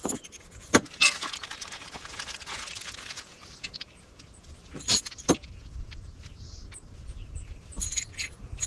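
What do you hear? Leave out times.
Loose 3/8-inch bolts, washers and nuts clinking and rattling as they are handled and fitted through a plastic recovery board, with some scraping.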